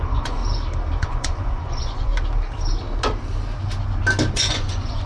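A few light clicks and taps of a screwdriver and a small ground screw being handled at the motor's wiring terminals, the sharpest about three seconds in and a short cluster near four and a half seconds, over a low steady hum.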